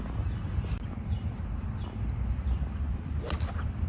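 A single sharp click of a golf iron striking the ball on a tee shot, about three and a half seconds in, over a steady low background rumble.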